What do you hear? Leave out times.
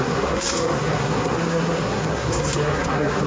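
A steady mechanical hum.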